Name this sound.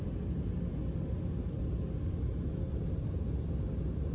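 car wash dryer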